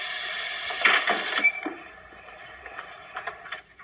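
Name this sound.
door buzzer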